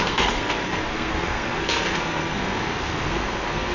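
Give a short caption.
Typing on a computer keyboard: three short runs of keystrokes, the last a single click, over a steady background hiss.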